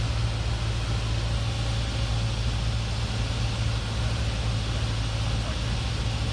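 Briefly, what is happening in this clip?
Single-engine Cessna's piston engine and propeller running steadily in flight, heard as a loud drone inside the cabin.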